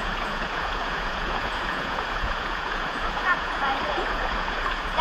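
Steady rush of a shallow river flowing past, with faint voices in the distance about three seconds in and again near the end.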